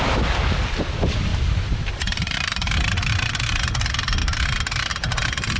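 Wind rumbling on the microphone over shallow surf washing around a boat trailer. From about two seconds in, a brighter hiss of foaming water joins it.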